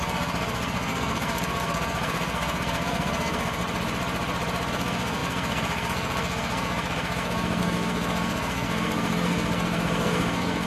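Portable band sawmill's small gas engine running steadily, swelling a little about seven and a half to nine and a half seconds in, then shut off near the end and winding down to a stop.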